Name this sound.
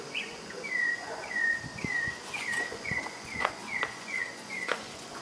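bird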